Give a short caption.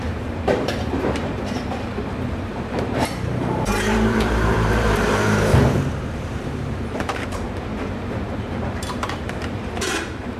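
Ceramic plates and metal utensils clinking and knocking on a stainless steel counter as steamed Taiwanese meatballs are dished up and sauced.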